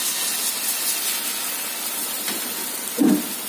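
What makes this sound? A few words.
frying batter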